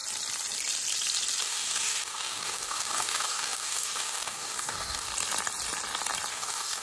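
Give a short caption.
Beef burger patty sizzling steadily in hot fat in a cast-iron skillet, with a few short knocks of utensils against the pan.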